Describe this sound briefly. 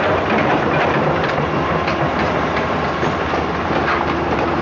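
Daewoo 175 LCV tracked excavator's diesel engine running.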